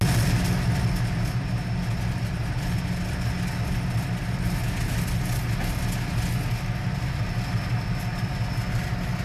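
Diesel locomotive engine running steadily under way, a loud, low, even drone, heard close beside the engine compartment.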